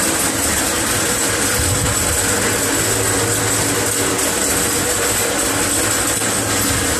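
Steady mechanical hum and hiss of background noise, with a deeper low hum from about one and a half seconds in until near the end.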